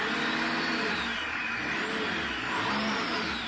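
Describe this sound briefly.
BMW M51 2.5-litre six-cylinder turbo-diesel idling steadily.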